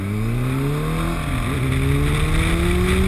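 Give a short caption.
Motorbike engine pulling away and accelerating.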